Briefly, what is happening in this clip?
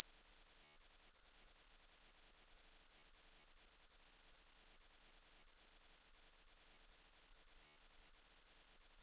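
A pure sine-wave test tone at 10,287 Hz, a single high-pitched whistle held at one steady pitch and level, used to test speakers and headphones and to shake water and dust out of a speaker.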